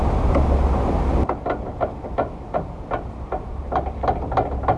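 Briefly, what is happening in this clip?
Trailer jockey wheel being wound by its top crank handle.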